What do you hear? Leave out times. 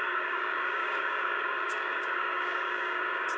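A Uniden CB radio's speaker hissing with steady static and several held whistle tones.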